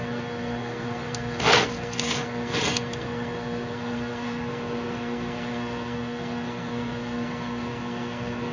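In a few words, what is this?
microwave oven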